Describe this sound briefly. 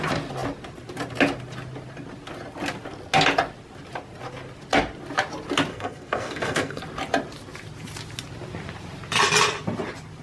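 Scattered sharp clicks, knocks and light plastic rattles of hands working at the memory slots inside an open desktop tower case: DIMM slot retention clips and memory modules being handled, with a few louder snaps among them.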